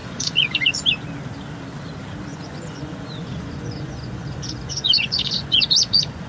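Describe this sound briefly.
Whinchat singing.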